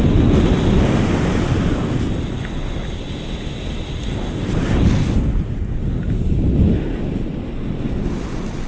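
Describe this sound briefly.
Wind from a paraglider's flight buffeting the pole-mounted camera's microphone.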